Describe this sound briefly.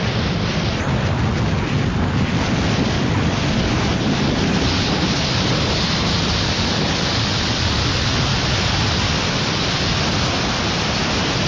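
Continuous loud wind noise buffeting the microphone of a skier schussing fast in a tuck down a groomed slope, mixed with the hiss of skis running over the snow. The rush swells and eases a little through the run but never stops.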